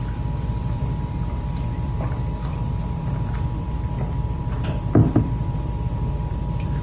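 A glass of cola with ice being sipped and then set down on a countertop: a few faint small ticks, then one sharp knock about five seconds in, over a steady faint room hum.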